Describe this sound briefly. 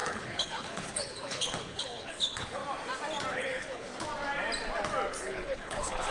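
Basketball being dribbled on a hardwood gym court, with short sharp bounces, over continuous chatter and calls from players and spectators in the gym.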